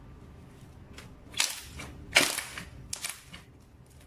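Clear slime being stretched and pressed by hand, letting out sharp crackling pops: three loud bursts in the middle, the second the loudest.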